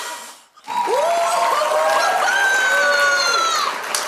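A hard puff of breath blowing out a row of candles, then, about a second in, a woman's long, loud, high-pitched cry of triumph.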